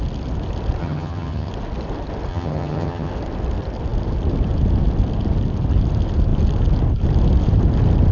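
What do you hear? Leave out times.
Wind buffeting the microphone of a camera riding on a high-altitude balloon payload in flight.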